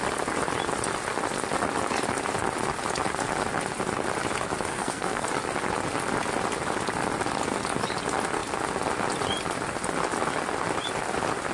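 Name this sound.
rain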